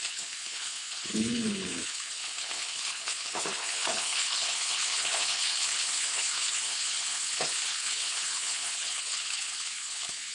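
Green beans sizzling in hot canola oil in a nonstick wok, a steady frying hiss that grows louder about halfway through. A wooden spatula stirs and scrapes them across the pan.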